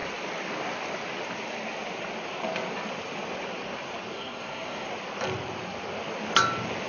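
A small stream rushing steadily, an even water noise. A single sharp click comes about six seconds in.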